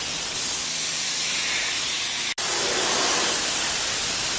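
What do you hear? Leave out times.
Pressure-washer spray hissing steadily as the wand's jet strips mildew off wet wooden deck boards.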